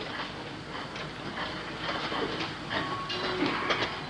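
Steady hiss of an old recording with faint, scattered small knocks and rustles.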